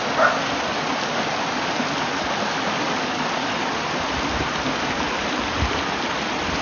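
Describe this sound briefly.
Gorman Falls spilling over mossy travertine into a clear pool: a steady rush and splash of falling water.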